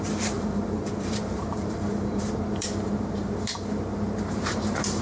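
Low steady electrical hum with a few sharp clicks; the strongest click, a little past halfway, is the neon sign's switch turning it off.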